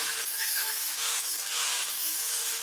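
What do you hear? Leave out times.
Angle grinder with a thin cutting disc cutting into a steel plate, a continuous harsh grinding hiss over the motor's whine, which dips and recovers as the disc bites into the metal.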